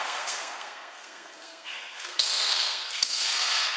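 Airsoft guns firing in a concrete underground garage: a few sharp cracks, the two sharpest about two and a half and three and a quarter seconds in, each trailing a long echo that fades away.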